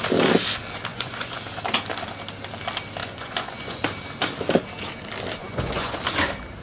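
Irregular clicking and short ratcheting rattles of plastic cable ties being pulled tight to fasten netting to a metal balcony railing, with a longer rattle under half a second in and another near the end.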